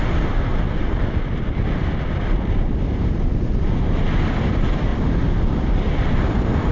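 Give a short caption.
Airflow buffeting an action camera's microphone in flight under a tandem paraglider.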